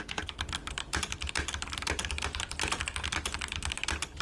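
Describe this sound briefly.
Fast, continuous typing on a Ducky One 2 Mini Year of the Rat hotswap keyboard with lubed JWK Alpaca linear switches and PBT keycaps.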